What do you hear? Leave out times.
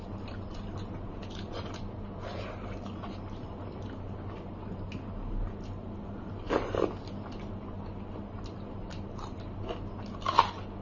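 Eating by hand from plates of water-soaked rice: fingers squishing the wet rice, chewing, and scattered short crunches and clicks.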